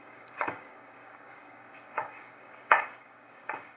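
Kitchen knife chopping through a tomato onto a wooden cutting board: four short knocks, unevenly spaced, the third the loudest.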